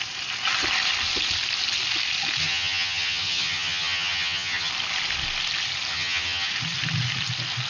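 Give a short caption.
Spice-marinated fish pieces shallow-frying in hot oil in a pan.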